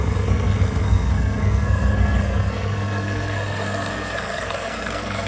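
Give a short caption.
Gas-powered hedge trimmer running as it shears a shrub.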